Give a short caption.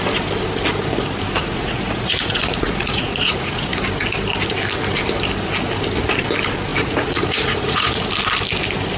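A person biting and chewing crispy fried chicken close to the microphone: irregular crunches and wet mouth sounds.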